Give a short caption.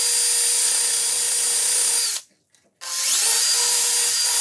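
High-speed rotary tool with a brass wire wheel whining steadily as it brushes rust off a steel vernier caliper.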